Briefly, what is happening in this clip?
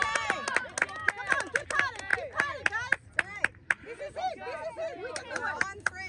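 Several voices talking and calling out over one another, with scattered short sharp claps throughout.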